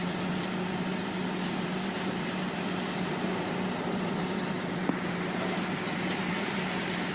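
Steady drone of a running engine under a steady rush of water from fire hoses. One sharp click about four and a half seconds in.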